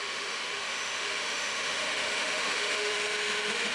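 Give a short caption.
Two PKP Intercity EP07 electric locomotives hauling a passenger train as it approaches.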